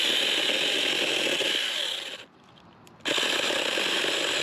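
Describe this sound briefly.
Battery-powered Tietoc mini chainsaw with a 6-inch bar cutting mesquite logs.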